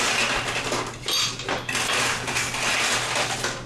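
Kitchen clatter: dishes and utensils knocking and clinking several times, with one bright ringing clink about a second in.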